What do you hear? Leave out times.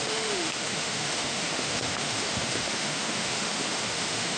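Steady rain falling in bamboo forest: an even hiss with scattered louder drops ticking here and there.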